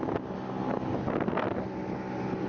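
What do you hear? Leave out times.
Scooter engine running at steady revs, with wind noise on the microphone.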